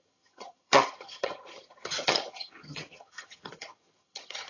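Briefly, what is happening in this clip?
Plastic wrap and a cardboard sleeve being crinkled, torn and pulled off a hockey card tin by hand: irregular crackles and rustles.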